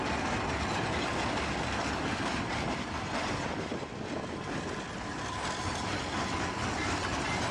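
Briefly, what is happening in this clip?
Empty timber wagons of a long freight train rolling past close by: a steady rumble with wheels clacking over the rail joints.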